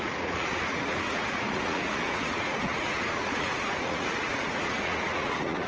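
Two coupled Great Western Railway Class 802 (IET) units running through a station non-stop at speed: a loud, steady rushing roar of wheels on rail and displaced air that drops away about five and a half seconds in as the train clears.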